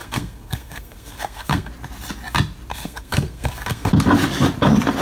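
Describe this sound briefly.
A stack of trading cards being flipped through by hand.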